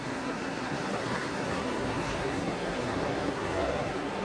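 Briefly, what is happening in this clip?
Busy city street traffic.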